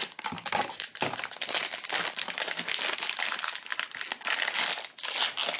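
Foil blind-box pouch and cardboard box packaging crinkling and rustling as they are handled and pulled open, in a dense run of crackles.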